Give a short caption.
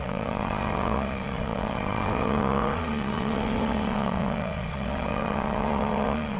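Can-Am Outlander X MR 850 ATV's V-twin engine running through a Yoshimura slip-on exhaust on the move.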